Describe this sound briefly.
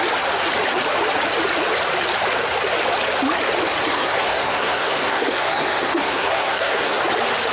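Steady, even noise of running water.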